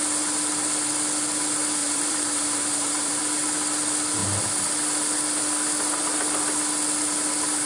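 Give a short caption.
MAHO MH700C CNC mill's spindle running steadily.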